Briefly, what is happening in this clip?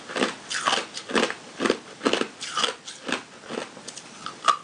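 Clear ice cubes crunched between the teeth, a fast run of crisp crunches.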